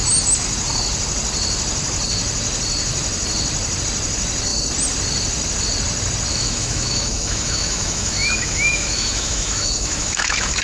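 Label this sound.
insects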